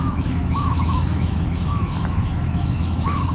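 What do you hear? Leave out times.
Birds calling.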